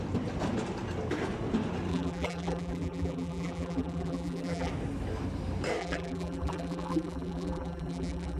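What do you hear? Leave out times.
JCB 220LC hydraulic excavator's diesel engine running steadily as the machine swings and works, with a dozen or so sharp metallic clanks and knocks scattered through it.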